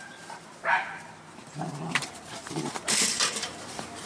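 A German Shepherd and a black-and-tan puppy play-wrestling, with scattered short dog sounds: a brief whine, a yip, low growls, and a sharper, louder noise about three seconds in.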